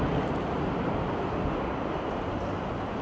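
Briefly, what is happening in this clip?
Airbus A340-300's four CFM56 turbofan engines at takeoff thrust.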